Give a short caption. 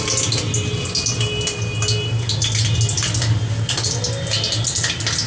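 Donut dough deep-frying in hot oil in a pan: a steady crackling sizzle full of small pops, over a low steady hum.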